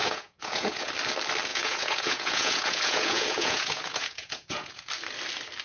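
Clear plastic packaging crinkling and rustling as hands open a bag and pull out strips of sealed diamond-painting drill packets. The rustle is loudest a little past halfway.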